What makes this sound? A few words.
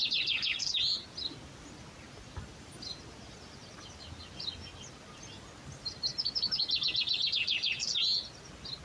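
songbird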